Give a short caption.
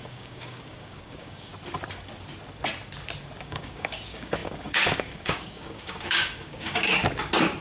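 Irregular clicks and clanks of metal machine parts and tools being handled and set down on a tiled floor.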